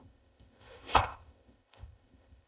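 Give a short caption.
Knife cutting food on a cutting board.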